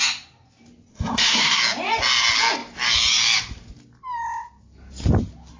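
Rose-ringed parakeets squawking during a fight, one pecking at the other: two long, harsh screeches about a second in and about three seconds in, then a short whistled call, and a dull thump near the end.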